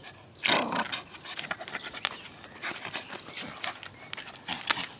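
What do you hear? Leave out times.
Dog panting while tugging and worrying at a towel in play. Scattered short scuffs and sharp knocks run through it.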